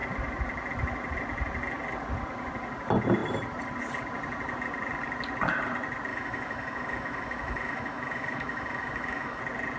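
Glass beer bottle knocked down onto a wooden table: one sharp knock about three seconds in, and a softer knock a little before six seconds. A faint steady hum runs under it.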